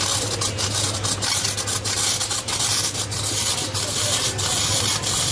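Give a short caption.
Metal blade held against a spinning frozen steel drum, scraping off shaved ice in a continuous rasping hiss with many short, uneven scrapes. A steady low hum runs underneath.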